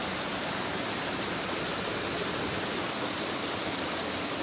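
Steady rushing of flowing river water, an even hiss with no let-up.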